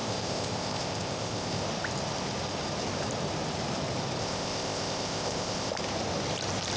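Steady rushing noise of wind and rippling water at a lake edge, with a few short sharp clicks about five and a half seconds in and again near the end.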